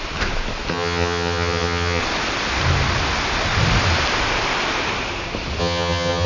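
Steady rushing of a nearby river on the way to a waterfall, with low knocks of the camera being carried. Near the end comes a brief loud whoop that rises and then falls in pitch.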